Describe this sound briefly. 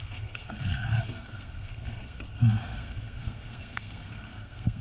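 Double-bladed paddle strokes and water sloshing around a sit-on-top kayak, with a steady rumble of wind and water on the microphone.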